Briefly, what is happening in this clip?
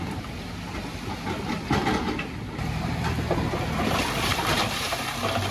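Dump truck engine running as the hydraulic bed tips up and its load of rocks slides out, with many sharp rock clatters.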